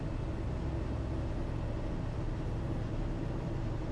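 Steady low engine and road noise heard from inside a vehicle cruising at highway speed.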